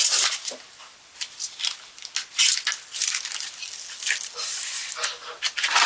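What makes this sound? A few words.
aluminium foil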